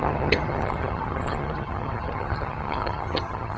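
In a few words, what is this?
ratchet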